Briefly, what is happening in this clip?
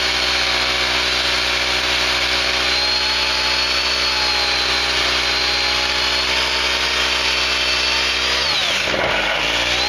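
Remington Limb N Trim 8-amp, 14-inch electric chainsaw cutting a birch log, its motor whine rising and falling as the chain loads in the wood. The small portable generator powering it runs underneath.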